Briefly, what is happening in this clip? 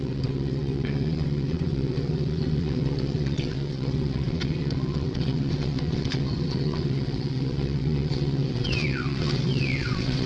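A steady engine hum, like a motor idling, carries on throughout. A few short high-pitched calls come over it.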